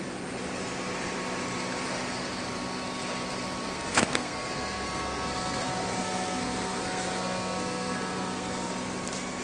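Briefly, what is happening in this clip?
Aquarium pump and filter equipment running: a steady hum over a hiss of moving water.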